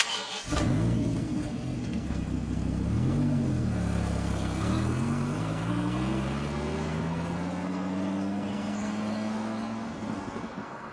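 Dodge Viper V10 starting up and catching loudly, given one short blip of the throttle, then pulling away with the engine note rising steadily for several seconds before it eases off as the car moves off into the distance.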